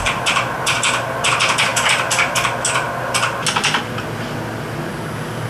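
Typing on a computer keyboard: a quick, uneven run of key clicks that stops a little over three and a half seconds in, leaving faint room hiss.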